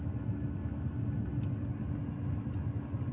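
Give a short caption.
Boeing 737 cabin noise heard from a seat over the wing shortly after takeoff: the jet engines and rushing air make a loud, steady rumble with a constant droning hum on top.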